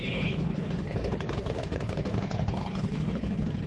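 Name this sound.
motorcycle engine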